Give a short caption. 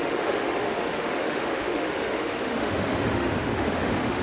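Ocean surf.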